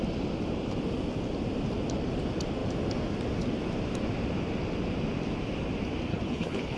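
Steady noise of ocean surf on a beach, mixed with wind buffeting the microphone.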